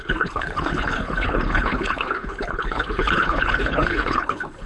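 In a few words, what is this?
scuba bubbles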